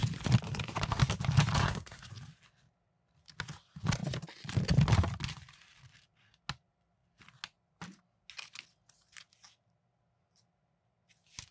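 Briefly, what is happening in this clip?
Clear plastic bags of toy brick pieces crinkling and tearing as they are handled and pulled open.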